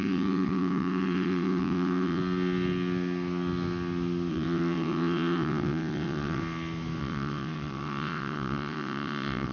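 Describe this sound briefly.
Federal Signal STL-10 outdoor warning siren winding down: its single tone slides slowly and steadily lower and fades, as the rotor coasts after the motor is cut. Gusts of wind buffet the microphone throughout.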